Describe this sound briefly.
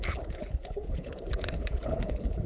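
Sea waves washing and splashing over shoreline rocks.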